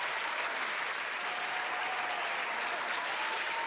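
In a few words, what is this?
crowd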